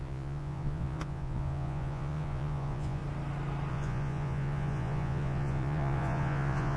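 CSX freight train's diesel locomotive approaching: a steady low engine drone that grows gradually louder. A few faint sharp ticks come between a half and one and a half seconds in.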